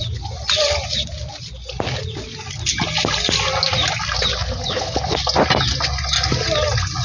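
Water dripping at a fish pond: scattered single drips, a few of them sharper and louder, over a low steady background.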